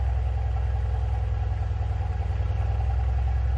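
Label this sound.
car exhaust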